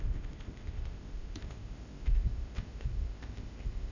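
Typing on a computer keyboard: a run of irregular key clicks, with dull low thuds under the keystrokes.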